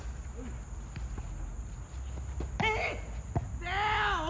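A volleyball being hit in play: a sharp smack at the start and two more about three seconds in. A player's voice calls out near the end.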